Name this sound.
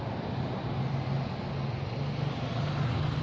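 engine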